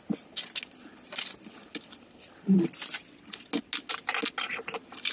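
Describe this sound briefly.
Hands handling paper and craft supplies on a tabletop.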